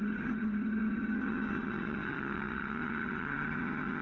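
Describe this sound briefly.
Triumph Speed Triple RS 1050's inline three-cylinder engine heard from the bike while riding, its note rising and falling with the throttle through the bends. There are two brief dips in the engine note.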